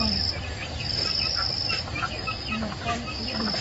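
A faint insect trilling in repeated high-pitched bursts, each about a second long, four times with short gaps between them.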